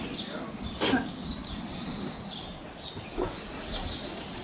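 A few sharp knocks, the loudest about a second in and a softer one near the end, over faint outdoor background with short, faint bird chirps.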